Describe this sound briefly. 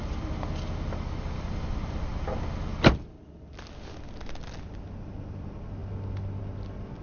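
A car running, with its low steady hum, while the passenger door stands open.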